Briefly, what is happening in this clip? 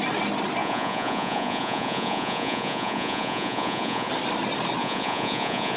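Automatic cutlery flow-pack wrapping machine running: a steady, dense mechanical running noise with a faint steady hum, even throughout.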